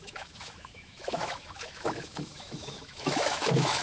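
River water splashing and gurgling, with a few light knocks scattered through it. The splashing grows louder in the last second.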